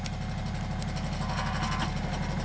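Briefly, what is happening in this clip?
Compact tractor engine running steadily while it powers a hydraulic log splitter.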